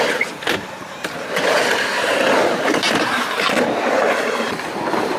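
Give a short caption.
Skateboard wheels rolling on a ramp, with several sharp clacks of the board hitting coping and landing.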